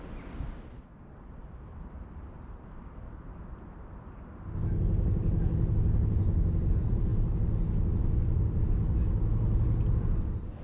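A vehicle's engine drone, low and steady, starting suddenly about four and a half seconds in and fading out about six seconds later, after quieter outdoor background noise.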